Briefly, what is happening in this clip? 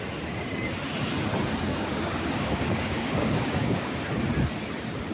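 Water rushing through open dam spillway gates.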